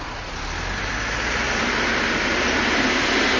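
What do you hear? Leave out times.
Caterpillar 416C backhoe loader's diesel engine revving up and easing off repeatedly under load as the machine maneuvers and works its loader bucket, swelling and dropping back several times.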